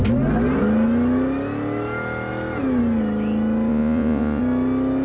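2001 Ford SVT Lightning's supercharged 5.4-litre V8 launching hard from a standstill. Its pitch climbs for about two and a half seconds, drops at an upshift about three seconds in, then climbs again, with a higher whine rising alongside.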